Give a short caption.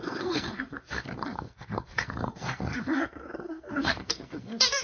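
A pug growling and barking at a squeaky plush hedgehog toy that squeaks again and again in shrill, wavering bursts.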